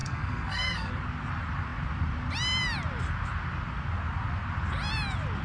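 Kitten meowing three times, each call about half a second long and rising then falling in pitch, over a steady low rumble.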